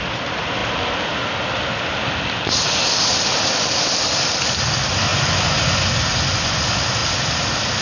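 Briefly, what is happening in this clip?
Heavy rainstorm, a steady hiss of pouring rain.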